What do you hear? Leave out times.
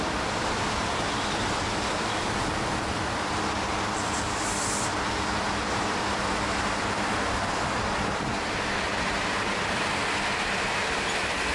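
A diesel locomotive-hauled commuter train pulling out past the platform: a steady low engine hum with tones that drift slightly in pitch, mixed with rolling coach noise.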